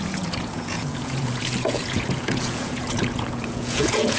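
A striped bass splashing beside a plastic fishing kayak as it is grabbed and lifted from the water, with a few sharp knocks and splashes about two seconds in and again near the end. Under it runs a low steady hum from the kayak's electric trolling motor holding position, dropping in pitch about a second in.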